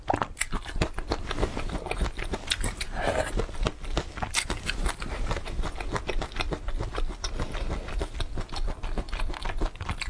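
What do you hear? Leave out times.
Close-miked chewing of noodles, tofu skin and sour bamboo shoots in a spicy broth, with soft wet clicks throughout.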